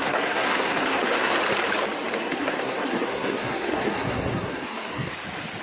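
Creek water running and trickling over rocks, a steady rush that becomes quieter about two seconds in.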